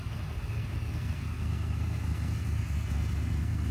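1957 Chevrolet's engine running with a deep, steady exhaust rumble as the car drives slowly past, growing slightly louder as it nears.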